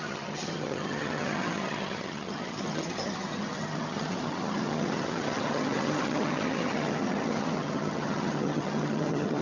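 City bus engine pulling away from aboard the bus, its pitch climbing and dropping twice as it works through the gears, over road and traffic noise. Wind buffets the microphone near the end.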